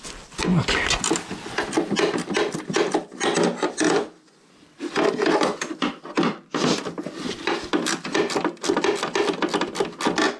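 Hand ratchet clicking in fast runs as nuts are backed off, with a short pause about four and a half seconds in.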